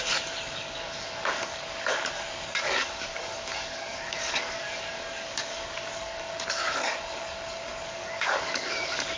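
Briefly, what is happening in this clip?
Spatula scraping and knocking irregularly against an aluminium wok as snail meat and chopped water spinach stems are stirred and tossed, with a steady faint hum underneath.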